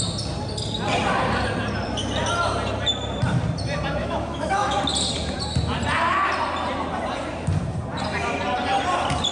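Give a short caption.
Indoor volleyball play in a large, echoing gym: a volleyball being struck and hitting the floor several times, under continual shouting from players and spectators.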